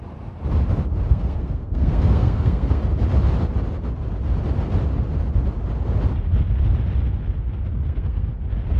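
Strong mountain wind buffeting the microphone: a loud, gusty low rumble that rises sharply about half a second in.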